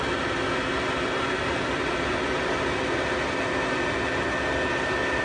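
Steady whir of cooling fans and powered electrical gear in the open electrical cabinet of a Hurco TM6 CNC lathe: an even hiss with a few constant tones over it.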